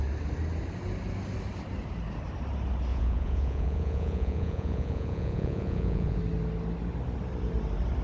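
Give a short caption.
Road traffic passing close by, with cars going past one after another.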